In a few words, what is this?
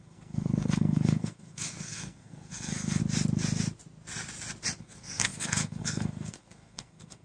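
cat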